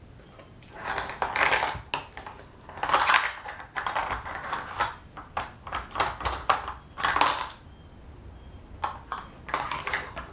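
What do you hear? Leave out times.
Hard plastic pieces of a dog puzzle toy clicking, clattering and scraping against the plastic board in quick runs as a dog noses and lifts the cones off to find treats, with short pauses in between.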